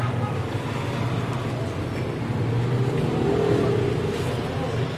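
Steady low rumble of road traffic, with faint voices mixed in.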